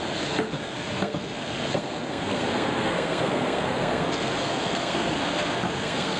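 Forging-line machinery running with a steady, loud roar, and a few light knocks in the first two seconds and again near the end as a hot billet is worked.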